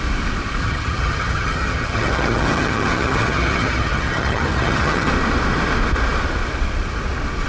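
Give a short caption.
Ocean surf breaking and washing up the beach in slow swells, with wind rumbling on the microphone. A few faint knocks.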